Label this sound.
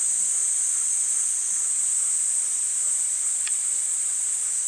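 dog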